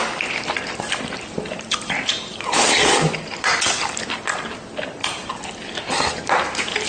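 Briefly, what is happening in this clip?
Close-miked eating: slurping noodles and chewing sauced rice, with a spoon clicking and scraping against a stainless steel bowl.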